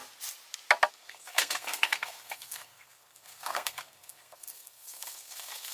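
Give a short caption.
A knife chopping into green bamboo.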